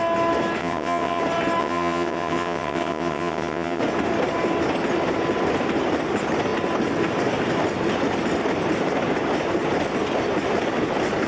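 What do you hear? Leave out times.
A train rolling past close by, the steady loud noise of its wheels on the rails.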